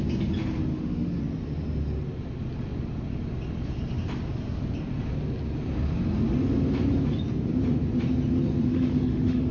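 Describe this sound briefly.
City bus heard from inside while it drives.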